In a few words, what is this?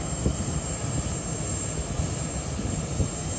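aircraft engine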